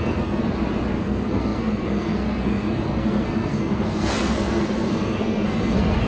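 New York City Subway 7 train (R188 cars) at an underground platform, a steady loud rumble with a brief hiss about three and a half seconds in.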